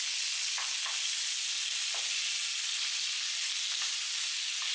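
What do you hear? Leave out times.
Raw shrimp and onions sizzling in a hot frying pan as they are sautéed, the shrimp freshly added. A wooden spoon stirring them scrapes and knocks against the pan now and then.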